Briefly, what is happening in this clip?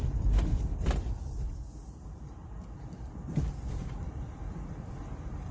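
Road noise inside a moving car.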